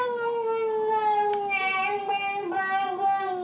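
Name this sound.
baby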